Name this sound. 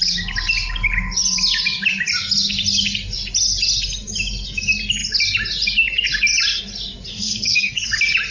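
birds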